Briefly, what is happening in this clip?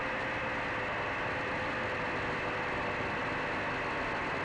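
H-frame quadcopter's four DT750 brushless motors spinning 11x4.7 propellers in flight, a loud, steady drone heard right next to the motors on the quad's own camera, its pitch wavering slightly up and down.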